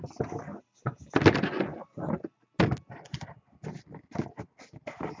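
Cardboard case being handled and shifted on a desk: a run of irregular knocks, thuds and scrapes, the loudest about one and a half seconds in.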